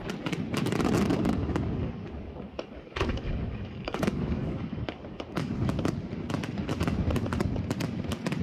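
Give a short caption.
Aerial fireworks display.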